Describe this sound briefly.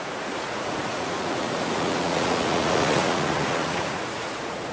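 Ocean waves washing onto a beach.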